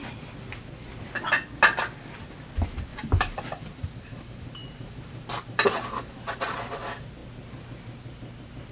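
Light clicks, clinks and knocks in three short clusters, from hamster cage accessories being handled and set down in the cage.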